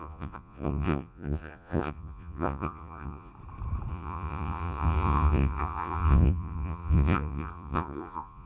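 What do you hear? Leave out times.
Creek current heard through an underwater camera: a muffled low rumble and gurgle that swells and fades, with scattered sharp knocks and a steady high hum.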